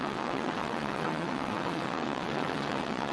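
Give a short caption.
Heavy rain falling steadily: a dense, even hiss with no breaks or separate claps.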